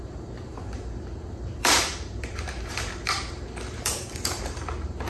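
A single sharp plastic click about one and a half seconds in, then a run of lighter, irregular clicks and knocks as the hard plastic parts of a new RC monster truck are handled.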